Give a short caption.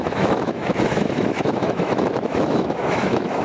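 Steady rushing wind and road noise from a vehicle driving fast, with wind buffeting the microphone in quick flutters.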